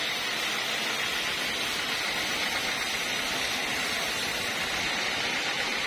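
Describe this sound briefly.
Homemade band sawmill sawing a mahogany log lengthwise into a board: the blade and machine run with a steady, even high-pitched whine and hiss.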